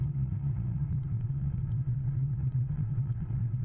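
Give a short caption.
Steady wind buffeting and road rumble on a handlebar-mounted action camera on a road bike riding at speed.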